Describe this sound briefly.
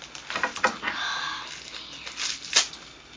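Plastic packaging crinkling and tearing as small toy packets are handled and opened, with a run of sharp crackles and clicks.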